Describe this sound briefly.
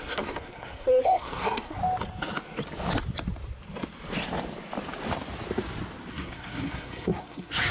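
Scattered sharp clicks and scrapes at irregular moments as a hand gropes among barnacle-crusted jetty rocks, over a low rumble of wind and surf.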